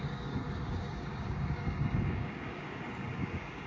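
Low, steady rumble of a California Northern diesel freight locomotive rolling slowly along the track.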